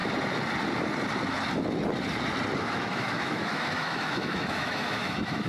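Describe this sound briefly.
Heavy KamAZ dump trucks' diesel engines labouring under load on rough ground, a loud, steady mix of engine and driveline noise.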